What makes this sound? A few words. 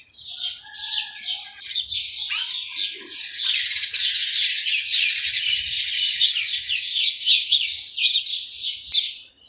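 birds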